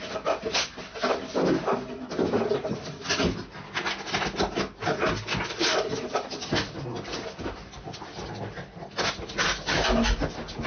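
A pug's plastic cone collar scraping and knocking against a wooden floor and a door as the dog shuffles along: irregular scrapes and bumps. The sound changes suddenly near the end.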